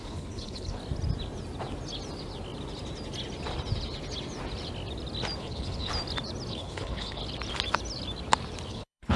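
Outdoor background of steady low noise with small birds chirping again and again, and a few short sharp clicks, one louder snap near the end. After a brief dropout a quieter, different background follows.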